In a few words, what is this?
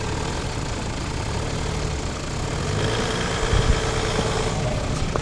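diesel engine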